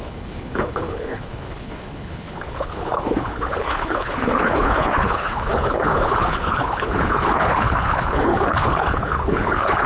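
Kayak paddle strokes dipping and splashing in lake water, an irregular run of strokes that starts about three seconds in and grows louder.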